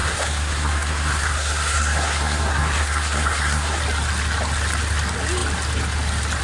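Whole artichokes deep-frying in a wide tray of boiling oil: a steady bubbling sizzle, with a steady low hum underneath.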